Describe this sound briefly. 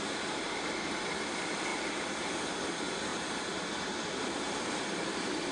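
General Electric GEnx-2B67 turbofans of a Boeing 747-8 freighter running at idle while the aircraft is under tow: a loud, steady jet engine rush with a thin high whine on top, unchanging throughout.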